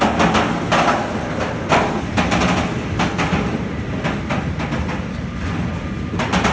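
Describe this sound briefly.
Freight train of tank wagons rolling past at speed: a steady rumble with wheels clattering over the rail joints.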